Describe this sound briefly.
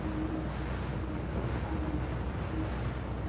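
Wake of a World War II aircraft carrier, heard from the quarter-deck: continuous churning rush of water astern with a steady low hum beneath. The sound is dull, with no treble, as on an old 78 rpm disc recording.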